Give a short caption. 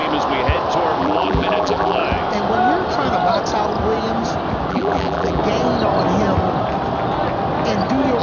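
A basketball bouncing on a hardwood court during live play, with players and coaches calling out. The arena is nearly empty, so there is no crowd noise over the court sounds.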